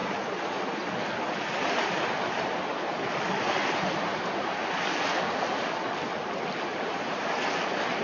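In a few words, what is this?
water waves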